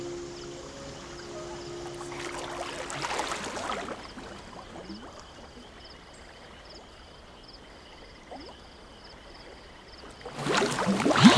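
Lake water: a soft swish about three seconds in, a quiet lull, then a loud splash and rush of water near the end as swimmers break the surface after holding their breath underwater.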